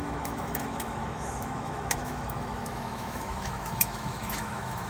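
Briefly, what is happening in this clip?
A loud, low vehicle engine rumble with steady hum tones.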